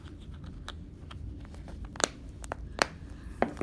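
Small clear plastic slime container being handled and its lid pressed on, making a series of short sharp plastic clicks and crinkles, the loudest a little over two seconds in.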